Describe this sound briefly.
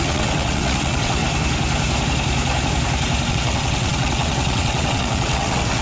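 Engine-driven wood crusher mill running steadily at working speed, a fast, even engine beat under the noise of the rotor grinding dry coconut palm material fed in by hand.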